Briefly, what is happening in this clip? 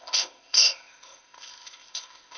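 Black metal wire-frame coffee pod drawer being handled: a long series of sharp metallic clicks, knocks and clinks, with longer scraping rattles when the tray slides in its frame.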